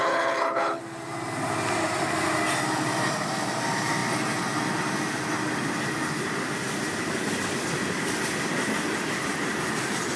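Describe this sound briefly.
Florida East Coast Railway diesel freight locomotives sounding their air horn in five blasts, long and short, as they approach a grade crossing, over a low engine hum that grows louder.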